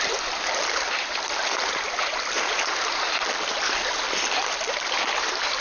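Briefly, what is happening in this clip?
A dog splashing through a shallow river.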